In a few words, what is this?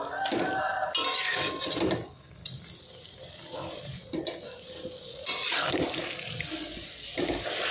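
wok stirring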